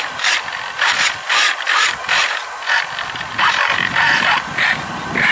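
Servos of a Durafly Tundra RC plane whirring in about a dozen short, irregular bursts as they move the control surfaces in answer to the transmitter during a range test.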